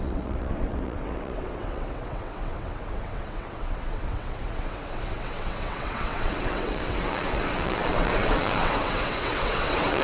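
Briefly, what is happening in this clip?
Airbus A330 jet airliner on landing approach, passing the listener: a high turbofan whine over a growing roar.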